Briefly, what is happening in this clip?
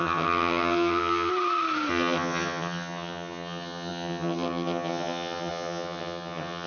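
Kawasaki ZZR1200 inline-four engine of a T-Rex three-wheeler idling.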